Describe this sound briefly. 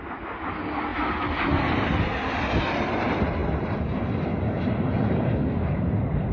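BAE Hawk T1 jet's Rolls-Royce Adour turbofan on a low-level pass.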